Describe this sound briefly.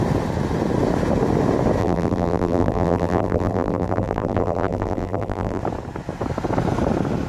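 Steady low rumbling noise in the cabin of a Chevrolet Camaro with its engine running, dipping briefly a few times.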